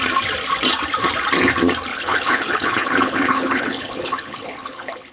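Toilet flushing: a rush of water, loudest at first, then draining away and fading, cut off to silence shortly before the end.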